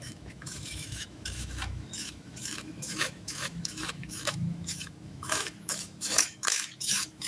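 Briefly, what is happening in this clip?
Crushed biscuit and tempe fishing-bait mixture being stirred in a bowl.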